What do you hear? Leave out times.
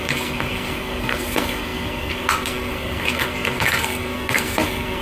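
Metal spoons clinking and scraping against a plastic basin and small plastic tubs while soft ice cream is scooped out, a dozen or so irregular sharp taps over a steady low hum.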